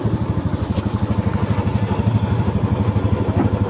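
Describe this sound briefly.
Small motorbike engine running under way.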